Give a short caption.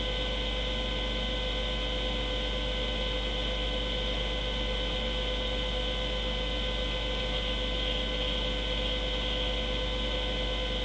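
Steady electrical hum and hiss with a low rumble and several high, unwavering tones, unchanging throughout.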